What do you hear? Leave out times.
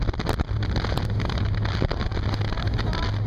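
Motorboat running steadily at speed across a river: a constant low engine drone under an even rush of wind and water.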